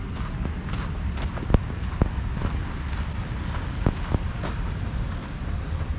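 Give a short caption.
Steady low rumble of wind on the microphone.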